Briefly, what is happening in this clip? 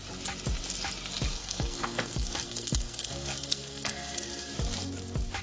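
Sliced garlic and dried red chilies sizzling in ghee in a stainless steel saucepan: a steady, fine crackle of gentle frying.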